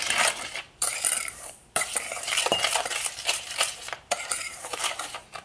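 Metal spoon stirring a dry flour-and-sugar mixture in a stainless steel mixing bowl, scraping against the bowl in quick strokes, with a few brief pauses.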